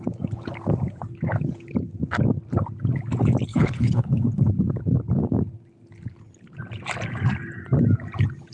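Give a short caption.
Footsteps wading and splashing through shallow water over coral rock, irregular and uneven, with wind buffeting the microphone and a faint steady hum underneath.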